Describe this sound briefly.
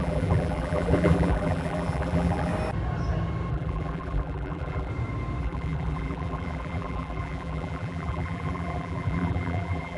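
Electric train running.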